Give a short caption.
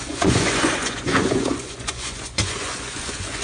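Foam-bead slime being pressed and crunched, fairly soft.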